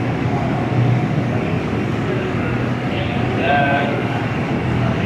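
Steady hum and roar of glassblowing studio equipment, the furnace and glory hole burners and exhaust fans, with faint voices in the room.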